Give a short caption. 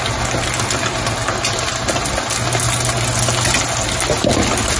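Oil sizzling and crackling in a pan as vegan duck pieces fry gently.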